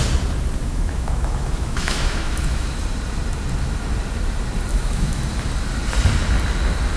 Tallinn, Kultuurikatel - soundwalking
walk in old power plant complex, now used for cultural events. parts of stalker from tarkovsky have been filmed here.